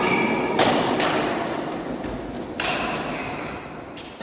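Badminton rackets striking the shuttlecock during a rally: two sharp smacks about two seconds apart, each echoing briefly in the hall.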